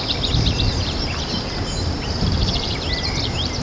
Chino Hills State Park, CA - Daily Peace Walk
18 April 2022, 14:00